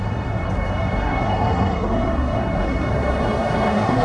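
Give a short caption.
Lorries and cars passing in steady traffic, with engine and tyre noise throughout, and truck horns sounding over it: a short toot, a few quick rising whistles, a brief blast.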